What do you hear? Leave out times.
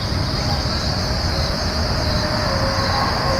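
Insect chorus: a steady, high-pitched trill that pulses evenly throughout, over a low background rumble.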